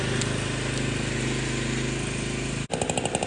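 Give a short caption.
Riding lawn mower's small petrol engine running steadily at constant speed.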